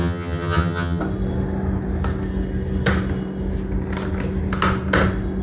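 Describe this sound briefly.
Typing on a computer keyboard.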